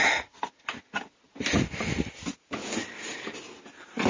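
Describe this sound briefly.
Dishwasher being shut by hand: small clicks as the detergent-dispenser lid is closed, a rumbling movement of the door.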